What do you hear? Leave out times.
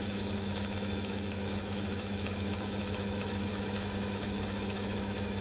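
Electric rotary vacuum pump running with a steady hum while it draws the air out of a bell jar, the electric bell inside ringing only faintly because the air is mostly gone.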